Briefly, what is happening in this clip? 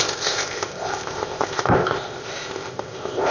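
Plastic shrink wrap crinkling and tearing as it is peeled off a cardboard trading-card box.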